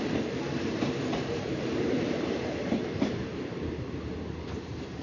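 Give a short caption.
Passenger coaches of a departing train rolling past at low speed: a steady rumble with wheels clacking over rail joints.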